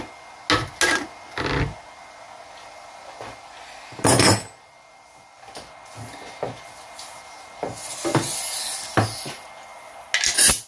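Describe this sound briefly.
Scattered metal clinks and knocks of hand tools working at a badly rusted retaining ring inside a Massey Ferguson GC2310 loader's hydraulic cylinder.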